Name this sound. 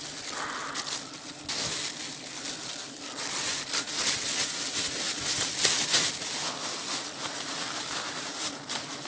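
rustling leaves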